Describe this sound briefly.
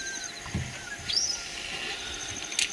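African wild dogs twittering.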